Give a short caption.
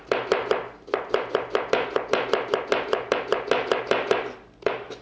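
Chef's knife finely dicing a red onion on a cutting board.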